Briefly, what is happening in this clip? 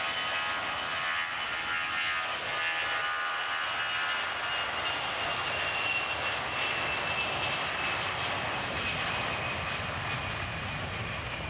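Airbus A321-211 jet engines spooling up to takeoff power.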